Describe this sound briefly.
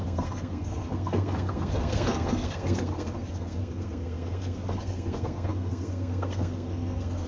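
Excavator's diesel engine running steadily, heard from the cab, with scattered scraping and rattling clicks as the bucket digs into loose limestone rubble.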